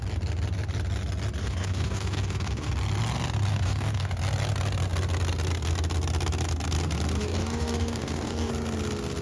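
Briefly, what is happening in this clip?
AMC Gremlin burnout car's engine rumbling at low revs.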